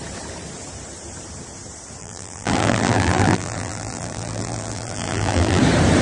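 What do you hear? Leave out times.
Small waves washing up on a sandy beach.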